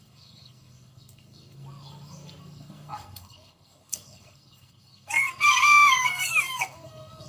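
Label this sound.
rooster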